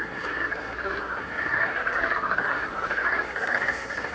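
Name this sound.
frog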